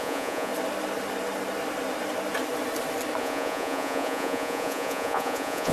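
Steady room tone: a low hum and hiss, with a few faint small clicks about halfway through and near the end.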